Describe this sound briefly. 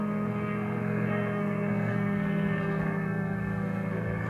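Powered paraglider (paramotor trike) engines and propellers droning steadily as they fly.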